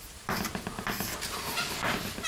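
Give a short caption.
Chalk writing on a blackboard.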